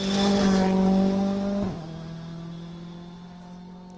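A Ford Fiesta rally car's turbocharged four-cylinder engine at high revs as the car passes close by. It is loudest about a second in, drops in pitch just before two seconds as the car goes past, then fades as the car drives away.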